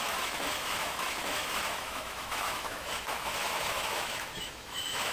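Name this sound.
paper rustling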